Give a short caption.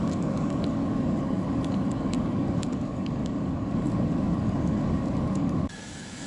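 Dyson hair dryer blowing: a steady rush of air with a faint high whine.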